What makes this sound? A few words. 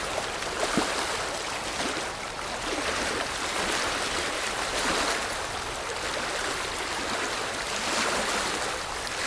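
waterfall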